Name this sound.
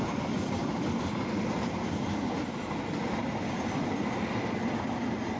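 train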